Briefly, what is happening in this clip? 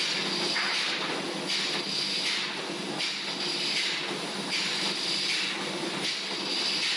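Steady machinery noise of a ship's engine room.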